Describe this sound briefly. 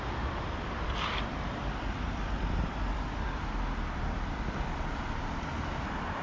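City street traffic.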